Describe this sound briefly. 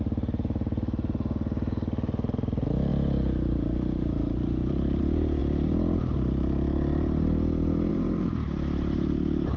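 Dirt bike engine running hard on a trail ride, its revs climbing and dropping again and again as the rider works the throttle and gears, with rattling from the rough trail.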